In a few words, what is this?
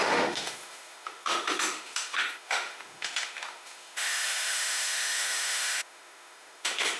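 shower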